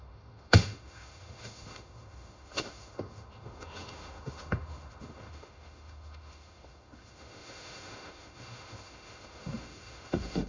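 Cardboard box being opened and handled: a sharp crack about a second in as the flaps come open, then scattered knocks and the rustle of cardboard, with a few more knocks near the end as the box is tipped up.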